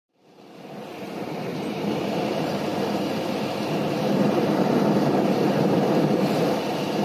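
Steady road and engine noise of a moving car, heard from inside the cabin. It fades in about half a second in after a silent start.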